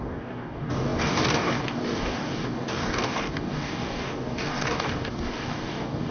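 Photo-printing machine running and feeding out prints: a steady mechanical noise with about five louder bursts of machine clatter, each under a second long, starting about half a second in.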